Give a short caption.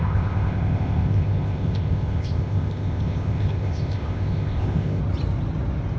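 Steady low rumble of town traffic, with faint, scattered short chirps of sparrows.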